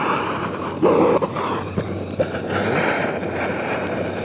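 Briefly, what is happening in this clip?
Handheld gas torch fitted with a Searzall attachment running steadily with an even rushing hiss as it sears a steak's fat cap.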